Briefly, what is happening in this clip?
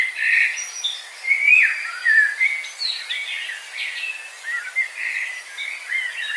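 Small birds chirping and twittering in repeated bursts of short, high calls.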